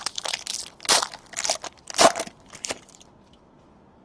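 Foil wrapper of a baseball card pack crinkling and tearing as it is ripped open, a run of crackling rustles with two louder crackles about one and two seconds in, stopping about three seconds in.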